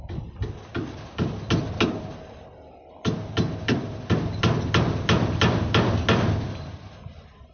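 Hammer striking a wooden frame: a run of sharp blows, about three a second, with a short pause a little before the middle.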